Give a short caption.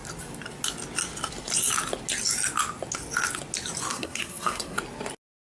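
Edible fake fingernails bitten and chewed close to the microphone, ASMR style.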